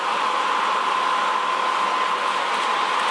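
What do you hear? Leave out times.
Lionel O-gauge model subway train running on three-rail track: a steady rushing hiss with a constant high whine.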